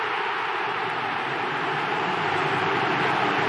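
Stadium crowd cheering a goal, a steady wall of noise that swells slightly as it goes on.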